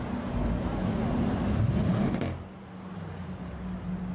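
A performance car engine revs hard, its pitch rising to a peak, and cuts off abruptly about two and a half seconds in. A quieter, steady engine drone follows.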